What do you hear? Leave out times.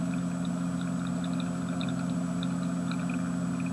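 Beechcraft G36TN Bonanza's six-cylinder piston engine running steadily at low power while lining up for takeoff, a faint, low, even drone.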